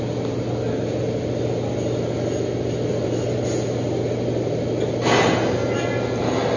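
Steady low machinery hum, with one short, sharp metallic clack about three-quarters of the way through as the steel quick-connect couplers of a hydraulic bolt-tensioner hose are handled and joined.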